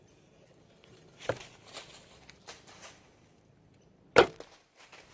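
Two sharp knocks, a weaker one early and a much louder one about four seconds in, with light rustling between them.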